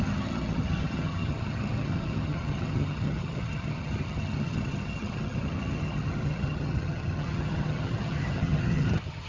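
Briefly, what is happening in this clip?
Outdoor traffic ambience: a steady wash of noise with a vehicle engine running steadily through most of it.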